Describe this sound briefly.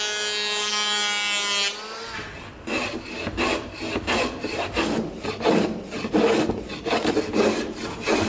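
Belt sander running steadily with a high whine as a curved wooden blade blank is pressed against the belt.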